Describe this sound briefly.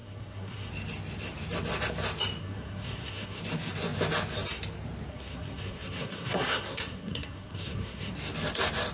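Kitchen knife slicing boiled meat on a wooden cutting board: a sawing rub as the blade draws through the meat.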